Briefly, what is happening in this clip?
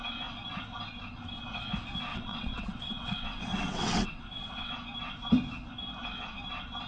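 Street noise at a bus depot and market: a vehicle engine running with voices in the background.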